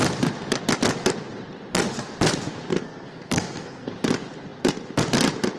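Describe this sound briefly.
Aerial fireworks shells bursting.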